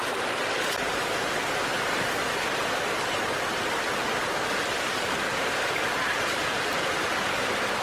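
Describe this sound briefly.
Steady rushing of flowing river water, an even wash of noise with no change.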